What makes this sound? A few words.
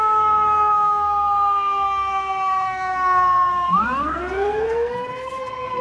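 fire engine siren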